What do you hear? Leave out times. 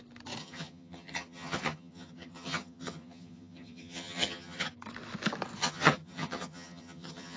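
Boxed beauty products and cosmetic packaging set down one after another into a cardboard box: a run of light knocks, taps and scrapes of cardboard and plastic. A faint steady hum sits underneath.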